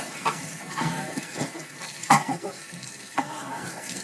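Harsh coughing and sputtering from swallowing a spoonful of ground cinnamon in the cinnamon challenge: a sharp cough right at the start, a louder one a little past two seconds in, and gasping breaths in between.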